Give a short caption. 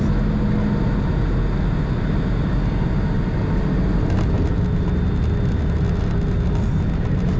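Cabin noise of an Airbus A220 landing, heard beside the wing.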